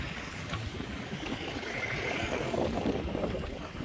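Twin-engine jet airliner on final approach, its engines a steady rushing noise, mixed with wind buffeting the microphone.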